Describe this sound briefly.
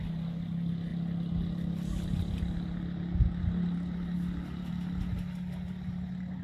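Steady low hum of an engine running in the background, with water sloshing and splashing as a cast net is pulled through shallow water.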